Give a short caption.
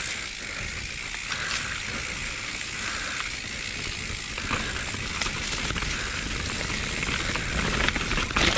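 Mountain bike rolling down a rough forest trail over leaves, roots and rocks: a steady rumble of the tyres with the bike rattling and knocking over bumps.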